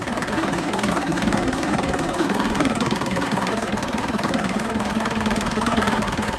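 Four-cylinder air-cooled Deutz diesel engine running steadily, with a fast, even diesel clatter. It fades out near the end.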